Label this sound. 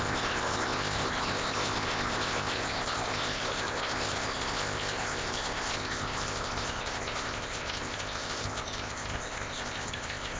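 rain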